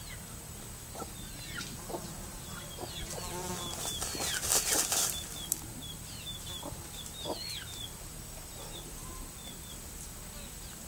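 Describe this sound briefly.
A hen dust-bathing in dry soil.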